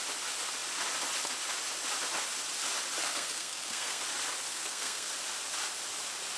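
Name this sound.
waterfall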